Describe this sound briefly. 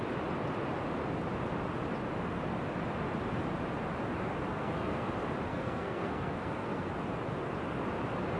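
Steady coastal ambience.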